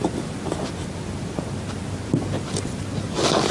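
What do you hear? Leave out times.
Soft rustling and irregular light clicks as fabric potholder loops are worked over and under the stretched loops on a plastic peg loom.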